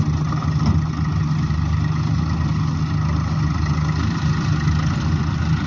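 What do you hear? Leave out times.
Tractor diesel engine running steadily under load while it drives a tractor-mounted soil loader lifting earth into a trailer.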